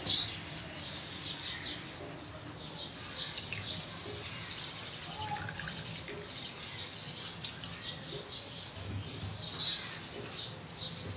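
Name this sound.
bird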